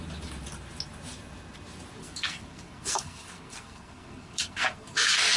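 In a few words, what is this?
spray bottle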